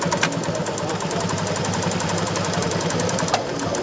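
JUKI LU-2810 direct-drive, unison-feed lockstitch sewing machine with edge cutter running at a steady speed, sewing while its knife trims the material edge: a fast, even run of needle strokes over a motor hum. A sharp click comes at the start and another near the end.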